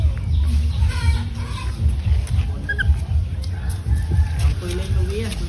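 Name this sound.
rooster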